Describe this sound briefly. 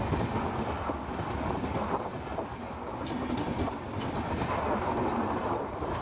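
Indian Railways passenger train coaches passing close by at speed: a continuous clatter of wheels over the rail joints with the rush of the moving train.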